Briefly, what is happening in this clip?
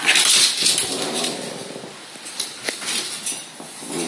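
A pet albino ferret moving about under a coffee table: scrabbling, light knocks and clatter.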